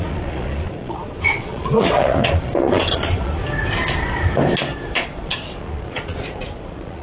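Cutlery and glassware clinking: a metal spoon tapping and scraping on plates and a glass in a string of sharp clinks, loudest about one and a half and two and a half seconds in, then fainter ones.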